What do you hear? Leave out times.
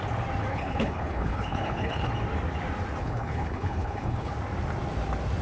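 Twin 225 outboard motors idling as a center-console boat moves off at low speed, a steady low rumble, with people talking in the background.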